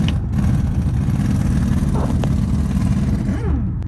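Steady low rumble of a car's engine heard from inside the cabin, with a few faint ticks.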